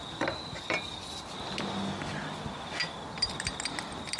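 Wire whisk clinking rapidly against a small glass bowl, stirring mayonnaise and sriracha into spicy mayo, starting about three and a half seconds in. Before that, a few scattered light clicks over a faint steady high tone.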